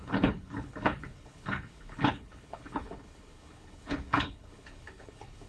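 Irregular knocks and clunks of a Nissan Z32 300ZX brake booster being wrestled off the car's firewall, with the loudest knocks about two seconds in and again around four seconds in.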